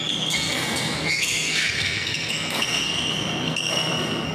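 Badminton rally on an indoor court: sharp racket strikes on the shuttlecock roughly a second apart, with high squeaks of shoes on the gym floor between them.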